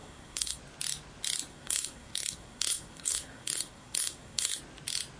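The take-up wheel of the retractable tape measure on a Fiskars sewing multi-tool being turned by hand to wind the tape back in. It gives a short ratcheting rasp with each turn, a little over two a second, starting about half a second in.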